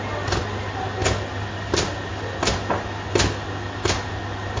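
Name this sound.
towel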